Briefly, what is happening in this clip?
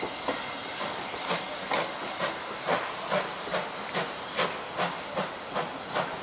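Steam tank locomotive pulling away with a train of coaches: a steady hiss of steam, with a regular beat that quickens and grows louder as the train gathers speed.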